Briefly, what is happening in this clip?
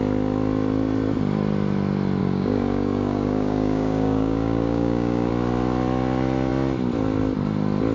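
Motorcycle engine and exhaust under way, heard from the rider's seat. The revs climb and drop back sharply several times.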